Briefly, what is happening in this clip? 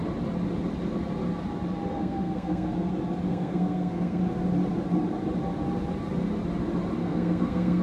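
Loud, steady running of heavy electrical plant machinery: a constant low hum with a higher whine that slowly dips and rises in pitch several times.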